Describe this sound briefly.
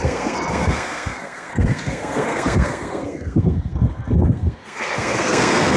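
Surf washing onto a beach, with wind buffeting the microphone in irregular low thumps.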